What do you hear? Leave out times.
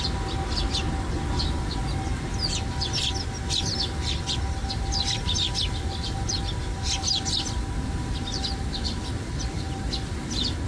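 A flock of Eurasian tree sparrows chirping.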